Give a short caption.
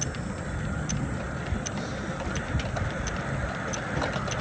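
Chain-driven ride car rolling along a steel rail track.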